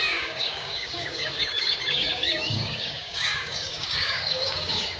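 Many small birds chirping, with short, quick calls overlapping one another.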